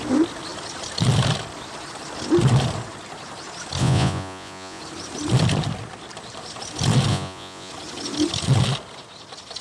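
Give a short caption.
A 4-metre kolecer, the Sundanese wooden wind propeller on a tall pole, turning in the wind.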